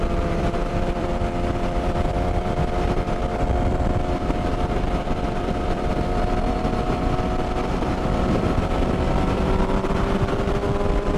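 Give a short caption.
Sport bike's inline-four engine and exhaust cruising at highway speed, a steady drone over a dense low rumble.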